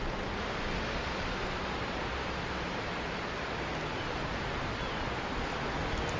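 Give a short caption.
Steady wind buffeting the microphone: an even, unbroken noise, heaviest in the low end.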